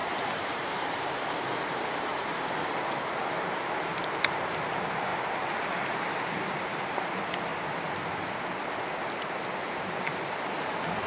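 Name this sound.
river and rain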